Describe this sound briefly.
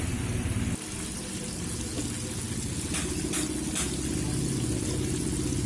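Battered chicken deep-frying in a steel tray of hot oil: a steady bubbling rumble.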